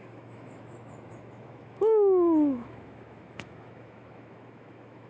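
A man's single drawn-out shout, falling in pitch, about two seconds in, over a steady hiss of river water. A faint click follows about a second later.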